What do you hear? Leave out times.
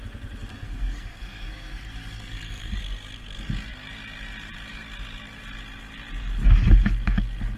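Polaris Sportsman 400 H.O. ATV's single-cylinder engine idling steadily.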